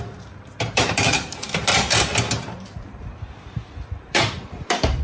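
Metal baking trays being slid into an oven and onto its wire racks: a run of sharp metallic knocks and clatters, with two louder knocks near the end.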